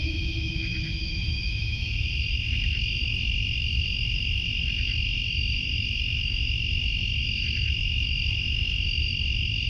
Edward G Bevan Fish and Wildlife Management Area, Millville, NJ, USA - owls and insects
great horned owls, insect drone
fostex fr2le, at3032 omni